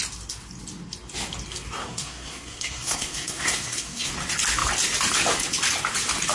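Water lapping in a small paddling pool, with light scratches and rustles from a Jack Russell terrier's paws on the pool's rim and among leaves, growing busier in the second half.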